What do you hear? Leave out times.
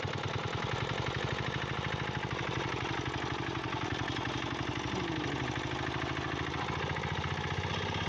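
Single-cylinder diesel engine of a Quick Capung Metal hand tractor running steadily with a rapid, even beat while it pulls a harrow through paddy mud.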